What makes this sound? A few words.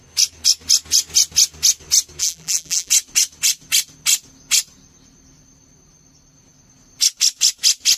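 bulbul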